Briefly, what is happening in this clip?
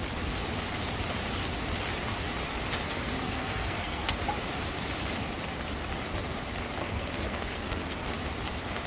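Steady rain falling on a paved street, a fairly quiet even hiss.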